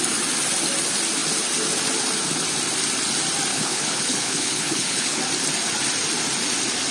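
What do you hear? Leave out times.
Water-wall fountain: water falling in many thin streams down a textured stone wall and splashing into the pool at its foot, a steady, even splashing.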